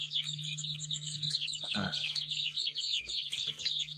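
A flock of young chicks peeping constantly: many overlapping high, falling peeps over a steady low hum. One lower, fuller call stands out about two seconds in.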